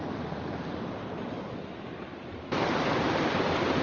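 Steady rush of a waterfall and its stream, stepping up suddenly louder and brighter about two-thirds of the way in.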